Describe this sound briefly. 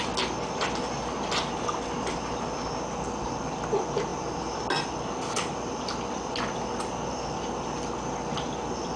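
Spoon and fork clinking against a soup bowl and plate as someone eats: irregular light clicks.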